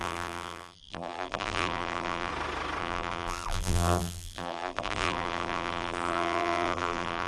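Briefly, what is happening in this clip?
Engine running loud and steady, cutting out and starting again several times.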